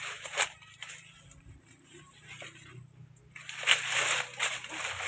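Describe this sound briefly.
Dry banana leaves and dead brush rustling and crackling as they are pushed and pulled apart by hand.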